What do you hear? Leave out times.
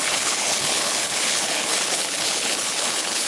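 Shredded hash browns frying in hot oil in a cast-iron skillet, a steady dense sizzle and crackle.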